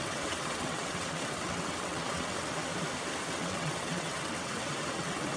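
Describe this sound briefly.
Small waterfall splashing into a rock pool: a steady rushing splash.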